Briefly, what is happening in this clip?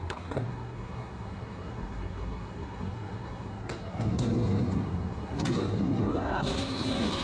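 Stunt scooter riding on a concrete skatepark: wheels rumbling over the concrete.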